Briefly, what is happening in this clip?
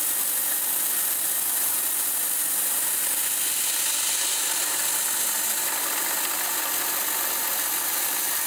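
MAHO MH700C CNC milling machine running.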